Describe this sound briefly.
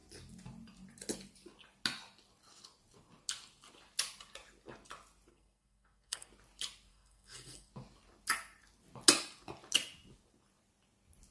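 Close-miked mouth sounds of eating plantain fufu and peanut soup by hand.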